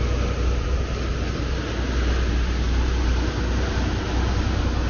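Sportfishing boat's engines running steadily while trolling: a low, even drone under the rushing hiss of the churned wake.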